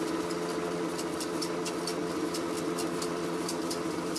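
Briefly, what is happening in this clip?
Chinon 2000GL dual-gauge cine projector rewinding film: its motor starts suddenly and runs with a steady hum and fast, dense ticking.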